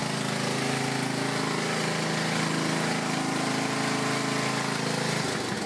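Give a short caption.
Briggs & Stratton 12 hp single-cylinder engine on a Craftsman riding lawn tractor idling steadily just after a cold start, the engine still cold.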